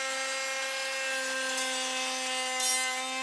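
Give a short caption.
Table-mounted router with a panel-raising bit, whining steadily at high speed.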